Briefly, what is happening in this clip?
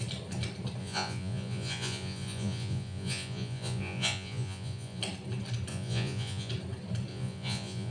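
Wood logs burning in a fireplace, crackling and popping irregularly over a steady low rumble.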